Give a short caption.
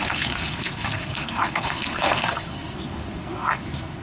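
A hooked fish splashing at the surface of the river as it is drawn into a landing net, with water sloshing and dripping.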